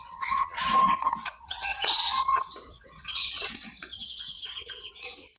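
Male domestic canary singing: quick chirps and rapid trills in short phrases with brief pauses, cutting off suddenly near the end.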